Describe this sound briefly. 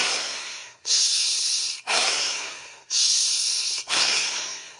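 A man's forceful breathing exercise.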